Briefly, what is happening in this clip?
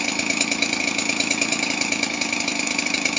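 Weedeater Featherlite 17cc two-stroke engine, converted for radio-control aircraft use, idling steadily.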